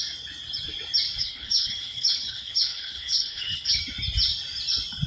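Steady high-pitched insect drone with a short, high chirp repeating about twice a second.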